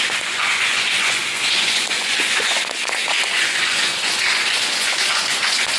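Water leaking from an overhead pipe and splashing onto a wet concrete floor: a steady hiss with scattered drips and splats.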